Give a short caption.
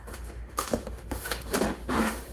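A large cardboard box being opened: the lid slid and lifted off, with several short scraping and rustling sounds of cardboard against cardboard.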